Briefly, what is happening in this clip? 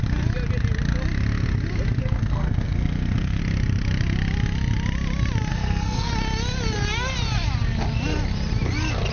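Electric motors of radio-controlled trucks whining, the pitch swooping up and down over and over as the throttle is worked. A steady low rumble runs underneath.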